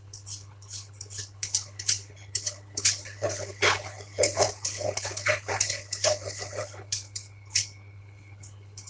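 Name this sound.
vegetable peeler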